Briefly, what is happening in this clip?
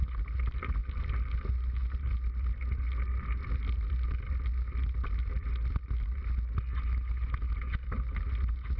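Wind buffeting the microphone as a mountain bike descends a rough stony track, a steady heavy rumble, with constant rattling and small knocks from the bike and tyres over the rocks.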